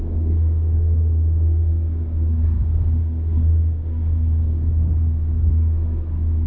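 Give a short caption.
Steady low rumble inside a Disney Skyliner gondola cabin as it rides along its cable.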